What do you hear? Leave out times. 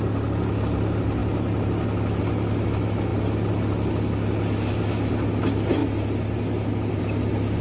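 John Deere 5310 tractor's three-cylinder diesel engine running steadily under load, driving a PTO-powered rotavator that churns soil and banana trash. A short clatter comes late on.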